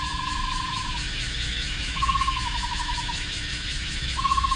東湖, 大溪區環湖路一段 - Bird and Cicada
Bird call, Cicada cry, Traffic sound
Daxi District, Taoyuan City, Taiwan, 9 August 2017, ~18:00